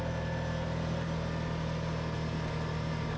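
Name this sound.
UTV engine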